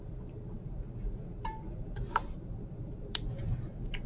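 A handful of faint, sharp clicks and small metallic ticks from steel surgical instruments, a needle holder and forceps, handled while suturing.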